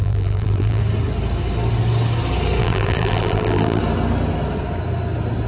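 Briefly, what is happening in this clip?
Arriva passenger train running past along a station platform.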